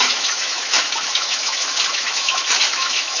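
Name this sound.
hoe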